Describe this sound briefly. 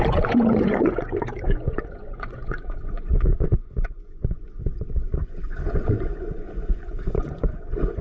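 Muffled river water sloshing and gurgling right around the microphone of a diver's camera, with frequent knocks and clicks.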